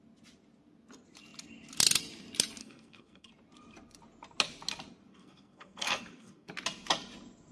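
Scattered clicks and light knocks from hands working on an opened inverter welding machine, loudest twice about two and two and a half seconds in.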